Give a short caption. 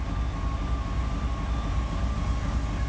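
MAN articulated electric trolley bus driving by, with a steady low rumble and faint steady electric whine tones.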